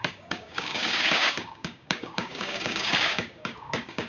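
A hand trowel or float scraping across freshly poured wet concrete on a roof slab in two long strokes, with light taps and clicks in between.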